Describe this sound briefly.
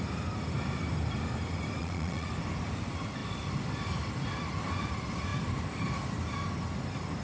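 Freight train of autorack cars rolling past, the steady running noise of steel wheels on rails.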